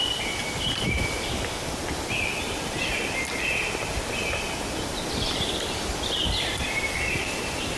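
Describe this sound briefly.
Small birds chirping on and off in the background, over quiet outdoor ambience. A few dull thumps.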